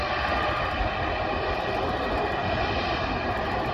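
Jet engines of a Boeing 787-10 Dreamliner at takeoff power during its takeoff roll: loud, steady jet noise with a faint whine running through it.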